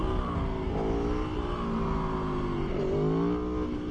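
Aprilia Tuono 1100's V4 engine running under load on the move, its pitch dipping and climbing again twice as the throttle is rolled off and back on, with wind rushing over the helmet microphone.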